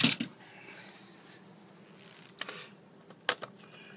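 Hand tools and parts being handled: a loud clatter at the start, then a few lighter clicks and knocks.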